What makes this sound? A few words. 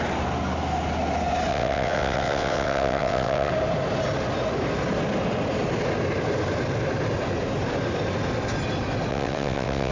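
freight train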